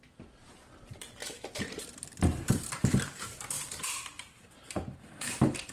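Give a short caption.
Steel tape measure being picked up, pulled out and laid across an amplifier's casing: a run of metallic clicks and rattles from the blade, with a few sharper knocks.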